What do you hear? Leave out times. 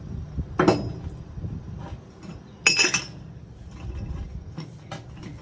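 Steel slickline rope socket being handled and set down: several sharp metal clinks and knocks.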